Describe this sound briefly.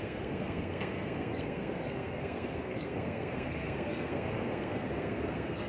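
Birds calling.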